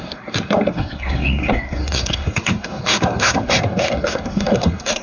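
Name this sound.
ratchet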